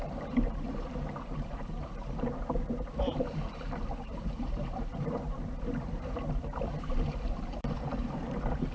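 Water splashing and lapping against a fishing kayak's hull as it moves across open sea, with wind rumbling on the microphone.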